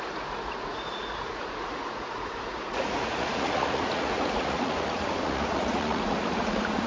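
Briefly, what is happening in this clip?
Creek water rushing steadily over a riffle.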